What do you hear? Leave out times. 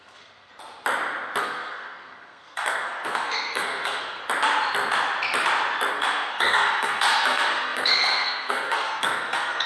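A table tennis ball being hit back and forth: runs of sharp clicks of the celluloid-type ball on rubber paddles and on the table top during rallies, with short pauses between points. A broad noise rises and falls beneath the clicks.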